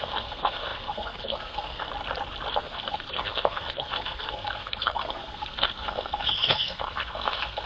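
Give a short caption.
Water trickling and splashing: a continuous patter of small drips and splashes.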